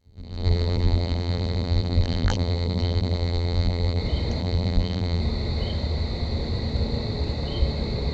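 Crickets trilling in a steady high-pitched chorus, with a second insect chirping faintly about once a second. A single sharp tick comes about two and a half seconds in.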